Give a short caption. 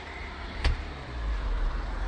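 Camera handling noise as the camera is brought out and swung about.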